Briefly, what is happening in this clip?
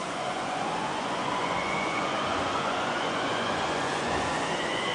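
Enshū Railway 2000-series electric train pulling away from a standstill. Its inverter-controlled traction motors give a whine that rises steadily in pitch as the train gathers speed, over the running noise of the train.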